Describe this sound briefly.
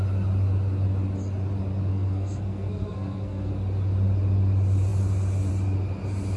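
JR E235-1000 series electric train pulling slowly into the platform to stop: a steady low hum over rolling rumble.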